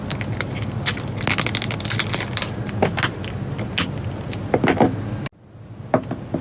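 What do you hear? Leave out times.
Scattered sharp clicks and taps of hard plastic as lollipop-shaped slime cases are handled and opened.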